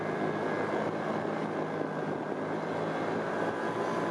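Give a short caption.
Paramotor's two-stroke engine and propeller running steadily close to the microphone in flight.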